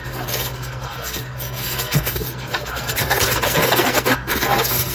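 Styrofoam packing box handled and slid off a clear plastic incubator tub: squeaky rubbing and scratching with scattered knocks, growing busier in the second half, with a couple of sharp knocks near the end.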